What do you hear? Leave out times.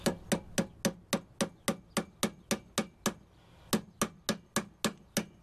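Steel hammer rapping on a drive shaft U-joint yoke clamped in a vice, seating the new U-joint's bearing cap and snap ring. One sharp knock comes first.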